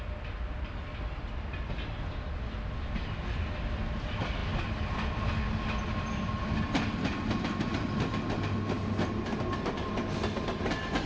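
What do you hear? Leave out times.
EP1M electric locomotive and its passenger coaches rolling past. A low rumble comes first.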